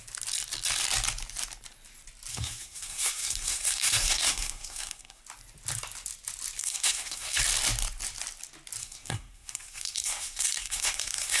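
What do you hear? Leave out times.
Foil wrappers of Upper Deck Series 2 hockey card packs being torn open and crinkled by hand, in irregular crackling bursts.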